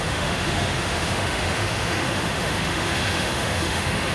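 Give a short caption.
Freight train cars rolling steadily past on the rails, a continuous heavy rumble with faint high wheel squeal at times.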